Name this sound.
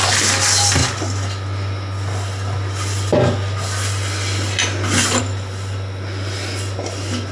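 pouring powder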